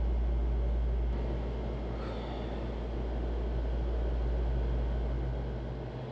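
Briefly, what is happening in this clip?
Window air conditioner running with a steady low hum.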